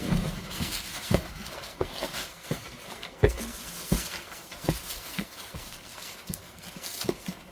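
Footsteps climbing log steps and walking on a sandy dirt floor: a string of irregular knocks and scuffs, a little under a second apart.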